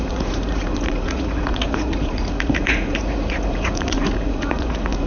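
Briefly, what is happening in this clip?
Tabby kitten chewing and crunching cat food, dry kibble mixed with wet chunks, in a steady run of irregular sharp clicks and crunches. A few louder crunches stand out.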